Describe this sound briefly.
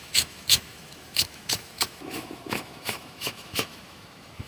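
Large steel knife chopping sliced onion on a wooden block.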